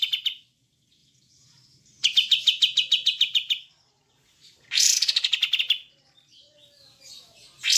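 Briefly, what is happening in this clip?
Kapas tembak bulbul singing.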